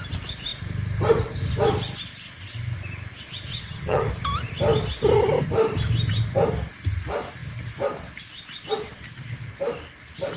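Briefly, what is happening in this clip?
Cats meowing.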